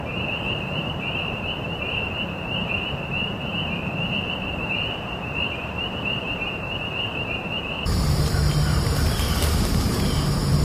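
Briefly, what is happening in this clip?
An insect trilling continuously, a high, evenly pulsing trill, over a faint background hiss.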